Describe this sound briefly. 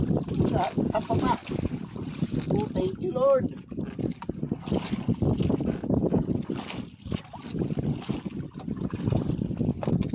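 Wind buffeting the microphone over the rush and splash of sea water against the hull of a sailing outrigger boat.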